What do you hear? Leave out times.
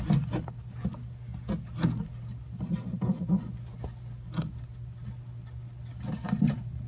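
Savannah monitor shaking and thrashing a mouse in its jaws against the substrate and driftwood: irregular rustles, scrapes and knocks.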